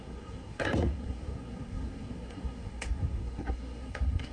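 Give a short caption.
Screwdriver and hands working on a plastic MP5-style gel blaster receiver: light clicks and handling rubs as the screws at the back are turned.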